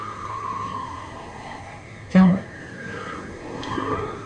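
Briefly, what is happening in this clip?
Ambulance siren wailing.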